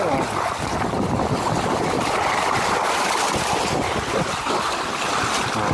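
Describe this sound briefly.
Sea waves washing against a concrete block breakwater, with wind buffeting the microphone.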